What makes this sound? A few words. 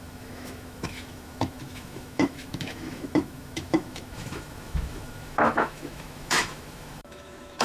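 espresso machine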